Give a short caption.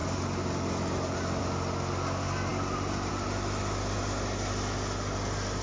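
Tractor-driven threshing machine running steadily while dry crop plants are fed into it, the tractor engine and the spinning drum making one continuous, even din.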